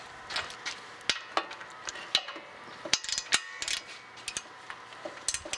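Irregular metallic clicks and clinks of a socket wrench and ratchet being fitted to and worked on the tight brake caliper bracket bolts, with a cluster of clinks about halfway through.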